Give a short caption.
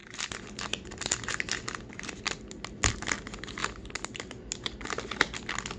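Foil wrapper of a trading-card pack being torn open and crinkled by hand.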